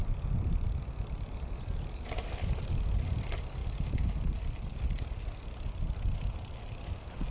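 Trek Domane AL 2 road bike rolling from pavement onto a rough gravel lot, with a steady low wind rumble on the microphone and tyre noise. A few short rattles from the bike over bumps come from about two seconds in.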